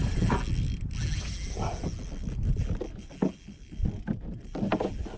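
Wind rumbling on the microphone, with a handful of short knocks and clicks scattered through it.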